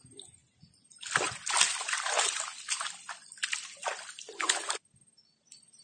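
Water splashing and sloshing close by at a pond's edge, an irregular run of splashes for about four seconds that cuts off suddenly.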